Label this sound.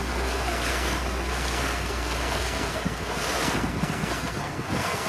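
motor boat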